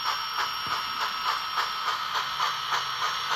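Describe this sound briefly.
Simulated steam-locomotive exhaust chuffs from a SoundTraxx Tsunami2 steam sound decoder in an HO-scale Tyco/Mantua Pacific model, played through the model's small onboard speaker over a steady hiss as the locomotive runs.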